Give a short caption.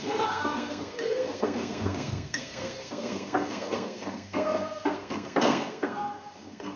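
Onions and ground spices being stirred and scraped in a pot as they fry, with irregular clinks of the utensil against the pot and a sizzle.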